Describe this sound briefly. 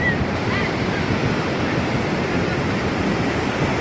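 Ocean surf breaking and washing up a sandy beach: a steady rushing of waves that holds at an even level throughout.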